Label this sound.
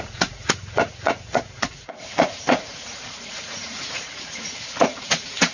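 knife chopping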